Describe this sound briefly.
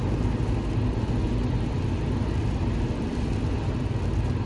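Car driving at steady highway speed: a constant low drone of tyre and engine noise.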